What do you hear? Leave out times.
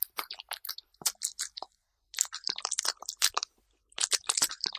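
Cat licking and chewing a soft chicken-breast puree patty right at a microphone: rapid smacking and lapping clicks.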